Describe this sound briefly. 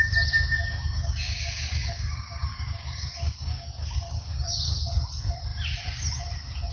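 Birds chirping outdoors.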